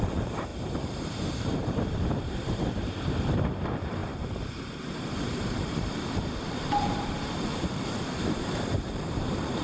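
Sea surf breaking and washing over a rocky shore: a steady rushing that swells as each wave hits, with wind buffeting the microphone.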